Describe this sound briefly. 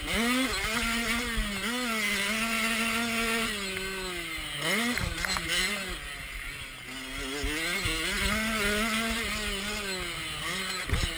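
65cc two-stroke motocross bike's engine revving hard.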